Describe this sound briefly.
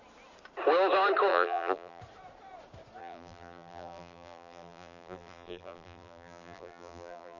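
Ski edges scraping and carving on packed snow.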